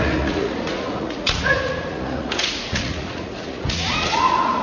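Kendo bout: sharp knocks and thuds of stamping feet and bamboo shinai striking, with drawn-out kiai shouts from the fencers about one and a half seconds in and again near the end.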